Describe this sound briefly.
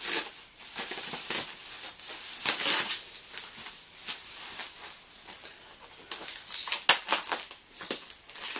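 Bubble wrap and plastic packing crinkling and crackling as it is pulled and unwrapped by hand, in irregular rustles and crackles.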